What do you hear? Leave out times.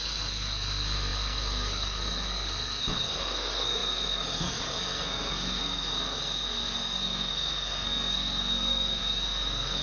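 Electric drill turning a step drill bit through 1.2 mm steel plate: a steady high motor whine that dips briefly in pitch now and then.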